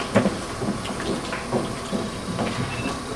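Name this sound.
audience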